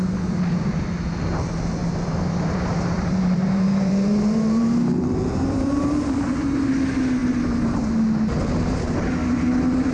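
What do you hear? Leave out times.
BMW naked sport motorcycle's engine under way, its pitch rising and falling smoothly as the bike rides along.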